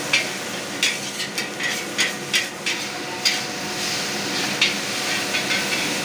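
Metal ladles clanking and scraping against a large wok as noodles are stir-fried and tossed, in irregular strikes about one or two a second over a steady hiss.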